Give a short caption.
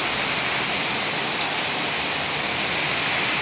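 Steady rain falling on wet ground, an even hiss with no break.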